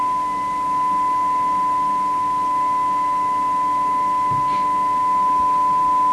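Steady single-pitch test tone from a Midland 2001 CB radio's loudspeaker: the demodulated signal-generator tone, heard while the receiver's detector coil is tuned for maximum amplitude. The tone dips slightly about half a second in and grows a little louder near the end, with a faint tap about four and a half seconds in.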